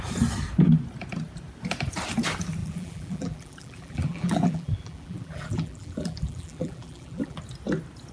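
Two-stroke fuel mix pouring from a plastic gas can into a string-trimmer-style edger's small plastic fuel tank: a faint trickle with irregular small drips and splashes.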